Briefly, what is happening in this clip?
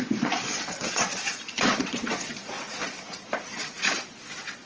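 A German Shorthaired Pointer playing with a ball and a tied-on balloon on carpet: scattered scuffs and knocks.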